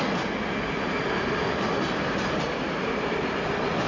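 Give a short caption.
Container freight wagons rolling past on the adjacent track: steady wheel-on-rail rumble with irregular clicking as the wheels cross rail joints.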